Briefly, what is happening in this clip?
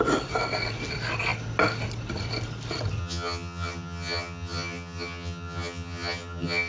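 Stone pestle stirring and grinding a wet rujak paste of palm sugar, chili and tamarind in a stone mortar (cobek): steady small scrapes and clicks of stone on stone, with a few louder knocks.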